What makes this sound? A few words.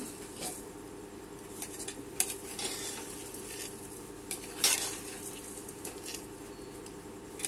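spoon stirring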